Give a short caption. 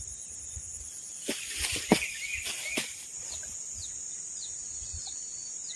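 Steady high-pitched insect drone over open ground.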